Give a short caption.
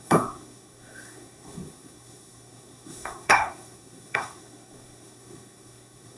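Wooden rolling pin knocking and clattering against a round wooden chapati board, about six separate knocks.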